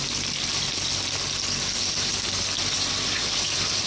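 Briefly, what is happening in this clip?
Sambal chili paste sizzling in a frying pan as giant freshwater prawns are added and stirred through. There are a few sharp knocks against the pan over the steady sizzle.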